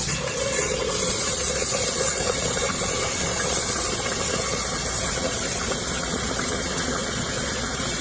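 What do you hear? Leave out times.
Kitchen tap water running steadily into a rice cooker's inner pot of white rice, filling it for a final rinse, with a few faint knocks against the pot.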